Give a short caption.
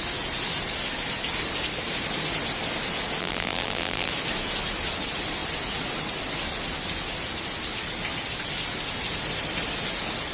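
Heavy rain from Hurricane Dorian falling steadily: a dense, even hiss that doesn't let up.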